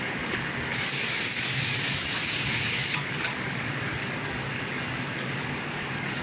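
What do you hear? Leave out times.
Pocket tissue production line machinery running steadily, a continuous mechanical clatter and hum.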